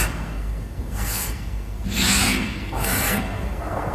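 Chalk scratching on a chalkboard as straight lines are drawn: a few short hissing strokes, each about half a second long and about a second apart.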